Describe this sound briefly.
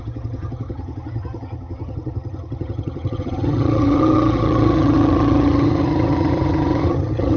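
Kawasaki Binter (KZ200) custom chopper's single-cylinder four-stroke engine running under way, with a steady beat of firing pulses.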